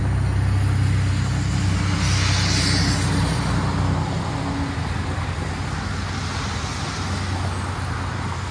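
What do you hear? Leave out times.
A road vehicle driving past: a low engine hum.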